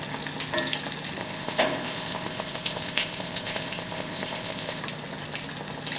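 Battered morel mushrooms deep-frying in oil in a small saucepan: a steady hiss with fine crackling, the batter just starting to turn golden.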